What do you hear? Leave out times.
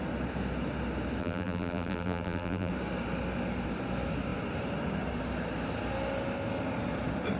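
Kobelco SK200 hydraulic excavator running under load while digging and loading soil: a steady diesel engine sound with a hydraulic whine that shifts in pitch as the boom and bucket move, and a few sharp knocks.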